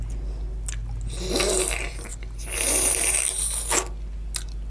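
Close-miked eating of bhatura dipped in mutton curry by hand: a short wet sound, then a loud hissy slurp as a mouthful is taken about three seconds in, followed by a few sharp mouth clicks.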